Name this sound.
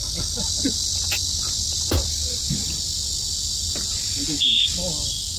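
cicada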